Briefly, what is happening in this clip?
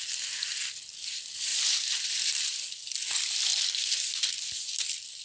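Dry twigs and dead vines rustling and crackling as hands work through a shrub picking off young leafy shoots, with small sharp snaps scattered through.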